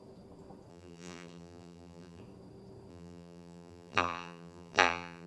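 Two sharp clinks of kitchen dishware, under a second apart, each ringing out briefly over a faint steady hum.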